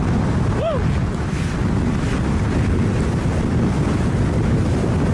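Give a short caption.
Strong wind buffeting the microphone: a steady, loud low rushing noise with no breaks.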